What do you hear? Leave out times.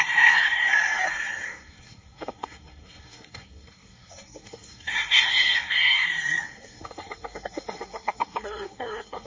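Gamecock roosters crowing.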